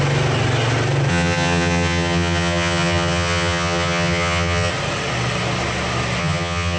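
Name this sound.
machine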